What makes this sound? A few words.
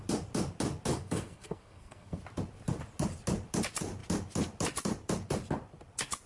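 nail gun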